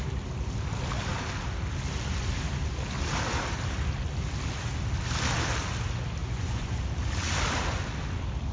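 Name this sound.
lake waves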